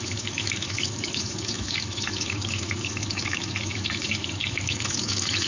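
Hot oil sizzling around flour-coated ground-meat patties shallow-frying in a pan, a steady hiss with many small crackling pops.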